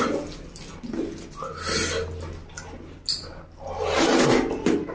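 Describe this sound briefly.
Close-miked wet eating sounds: a hand squishing and mixing curry-soaked rice, and chewing, in irregular bursts.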